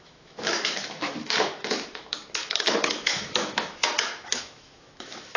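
Footsteps climbing a staircase: a quick run of sharp steps and scuffs starting about half a second in and stopping shortly before the end, with a couple of last steps near the end.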